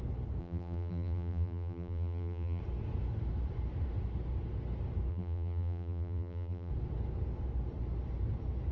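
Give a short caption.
Steady low rumble of a heavy truck cruising on a motorway: engine and tyre noise heard inside the cab.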